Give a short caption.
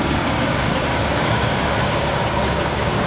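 Ford 200 cubic-inch straight-six idling steadily, heard close to the open engine bay.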